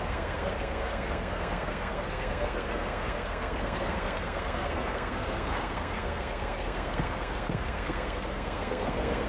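Steady, even wash of water noise from a tour boat moving across a lake.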